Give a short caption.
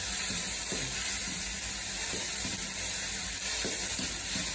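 Onions and tomatoes sizzling as they fry in a large black kadai, with a steady sizzle and a long steel ladle scraping and stirring the pan at irregular strokes.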